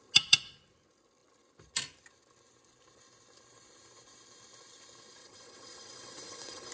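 A metal spoon knocks twice against the metal pot about half a second in, and once more a little later. Then beef sautéing in the pot gives a faint sizzle that grows steadily louder as its juices heat.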